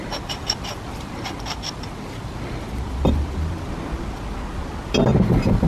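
Metal parts of a 1938 Shelly spiral jack handled by hand on a wooden bench: light clicks, a single knock about three seconds in, then a louder clatter of metal knocking near the end as the threaded screw is fitted into its cast housing.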